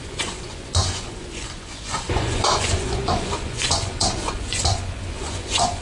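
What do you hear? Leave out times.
Hands mixing and kneading wheat-flour dough in a bowl: irregular soft knocks, taps and scrapes of hands and dough against the bowl, with a few louder knocks.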